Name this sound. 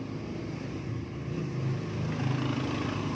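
motor vehicle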